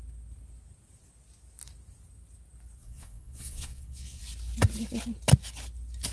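Digging in dry, crumbly soil around wild yam tubers with gloved hands and a digging tool: earth scraping and crumbling, with a few sharp strikes of the tool into the ground about five seconds in.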